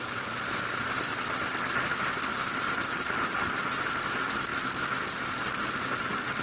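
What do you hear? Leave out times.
Formula RP1 single-seater race car's engine running at speed, heard from the open cockpit under a steady rush of wind and a steady high whine.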